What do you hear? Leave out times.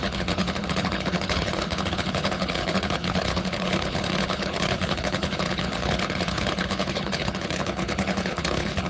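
Top Fuel nitro-burning drag motorcycle engine running.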